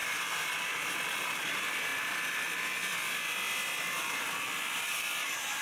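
Electric angle grinder running steadily under load, its disc grinding into a welded steel bracket on a steel tank lid.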